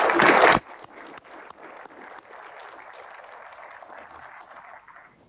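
A short burst of audience applause cut off abruptly about half a second in, followed by only faint clapping that dies away near the end.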